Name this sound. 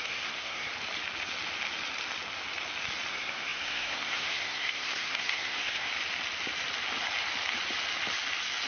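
frying food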